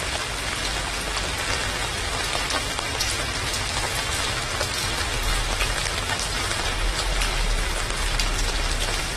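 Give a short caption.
Steady rain pattering on wet pavement and on an umbrella overhead, with many single drops ticking close by. A low rumble comes and goes underneath.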